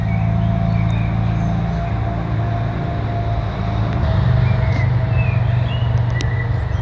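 A steady low rumble, with a few short faint high chirps and a couple of sharp clicks over it.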